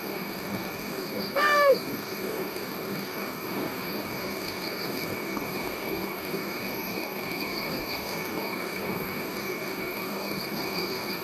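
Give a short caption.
Insects chirping.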